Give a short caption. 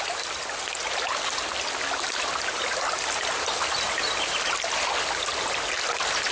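A small stream babbling and trickling, with many small splashes and drips.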